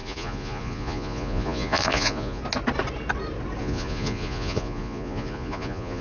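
Sharp clicks and knocks of tools being handled on a workbench, a quick cluster about two seconds in and a couple of single ones soon after, over quiet room noise with a bird calling in the background.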